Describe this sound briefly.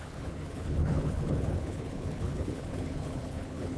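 Steady rain with two rolls of thunder.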